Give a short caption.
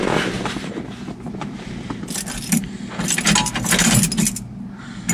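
Car keys jangling on a keyring in several short rattling bursts as the ignition key is worked, with nothing powering up: no juice reaches the new Holley EFI system.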